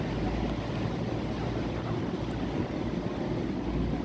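Small motor tour boat under way: the engine runs steadily while water rushes along the hull, with wind buffeting the microphone.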